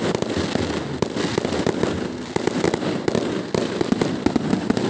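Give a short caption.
Aerial fireworks display: shells and comets bursting in rapid succession, a continuous barrage of sharp bangs and crackling with no let-up.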